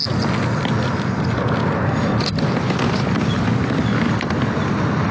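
Kyorim Black Knight BFS baitcasting reel cranked steadily on a retrieve, a continuous low whirring rumble with a few faint ticks.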